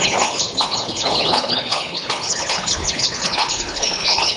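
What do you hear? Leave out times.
Caged Horsfield's bushlarks (branjangan) singing: a dense, unbroken stream of quick chirps, trills and short rising and falling whistles.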